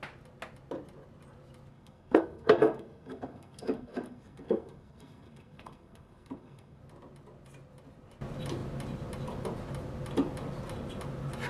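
Scattered light clicks and knocks of a metal band saw wheel and blade being handled and pushed onto the saw's lower wheel shaft by hand, with the loudest cluster about two and a half seconds in.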